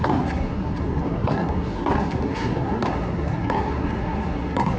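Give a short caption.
Tennis balls struck with rackets in a practice rally.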